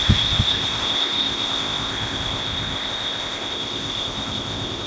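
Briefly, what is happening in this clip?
Hurricane-force wind gusting through trees, with rain, rumbling and buffeting on the microphone, over a steady high-pitched tone.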